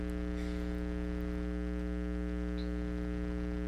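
Steady electrical mains hum, a buzzing stack of even tones that does not change, with a few faint ticks.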